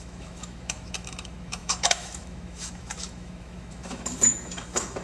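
Light clicks and clinks of metal tools being handled and set down. Near the end the PTS8 crimping press's hydraulic pump motor starts up with a steady hum.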